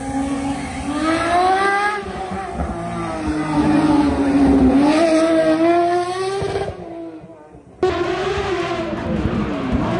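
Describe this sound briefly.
Mid-mounted, naturally aspirated Formula Renault 3.5 V6 of the MC2 hillclimb car revving hard. Its pitch rises and falls again and again through gear changes as the car passes.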